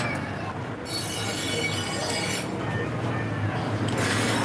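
A steady low hum and noise, with light clinks and handling sounds as a black sewing machine head is moved and worked on by hand.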